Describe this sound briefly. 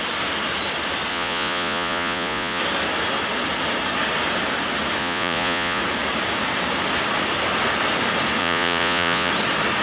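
Freight train of container flat wagons rolling past, a steady noise of steel wheels running on the rails that grows gradually louder.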